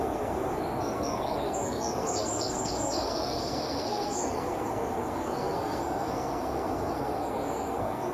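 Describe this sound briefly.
Intermodal container freight train rolling past at a distance behind a diesel locomotive, a steady rumble that slowly fades. Small birds chirp in short bursts over it.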